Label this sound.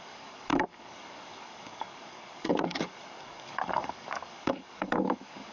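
stones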